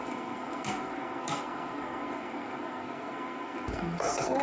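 Pork broth boiling in a stainless steel saucepan as a steady hiss over a faint hum, with two light metallic clicks from a wire spider strainer against the pot about one and one and a half seconds in.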